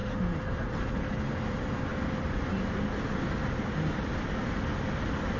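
Steady road and engine noise heard inside a car's cabin at motorway speed, with a faint steady hum.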